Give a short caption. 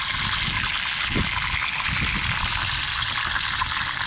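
Fish frying in hot oil: a steady, dense sizzle with fine crackling.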